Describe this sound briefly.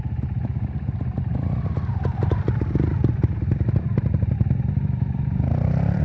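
Trials motorcycle engines running at low revs through slow dirt turns.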